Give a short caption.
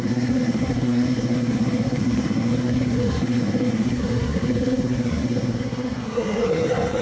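Superbike engines: a BMW S1000RR's inline-four holding a steady note as it cruises.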